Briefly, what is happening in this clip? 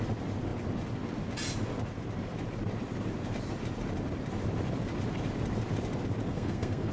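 Passenger train car running along the track, heard from an open window: a steady rumble of wheels on rail with a few faint clicks.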